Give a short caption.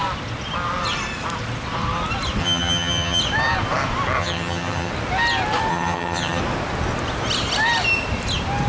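Domestic geese honking, short calls scattered throughout.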